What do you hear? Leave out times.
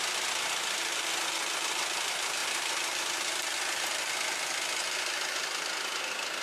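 Yale forklift's engine running steadily while it holds the load in position.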